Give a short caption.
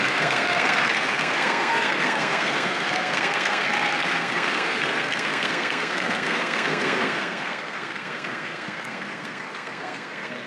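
Audience applauding, with a few voices calling out early on.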